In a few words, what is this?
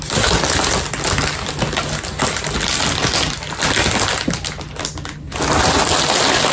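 plastic mailer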